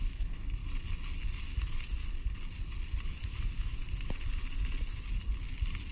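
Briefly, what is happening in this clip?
Wind buffeting the microphone of a camera riding on a mountain bike, a heavy steady rumble, over the continuous hiss and crunch of knobby tyres rolling on a gravel road.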